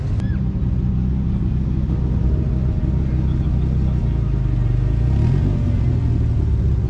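Big-engined cars rolling slowly past one after another, a deep steady exhaust rumble throughout. A lime-green Dodge Viper roadster's V10 passes and revs up briefly about halfway through.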